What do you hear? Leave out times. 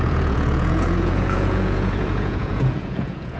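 A heavy vehicle engine idling with a steady low rumble, broken by a few short sharp clicks.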